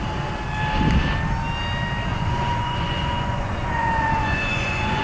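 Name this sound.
RC plane motor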